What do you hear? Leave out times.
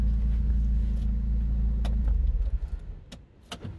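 Car's electric radiator cooling fan running with a steady low hum after the engine has been switched off.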